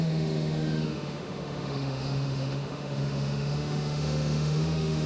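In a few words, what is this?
crane engine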